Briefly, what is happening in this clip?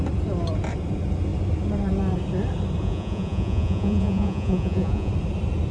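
Airliner cabin noise heard inside an aircraft lavatory.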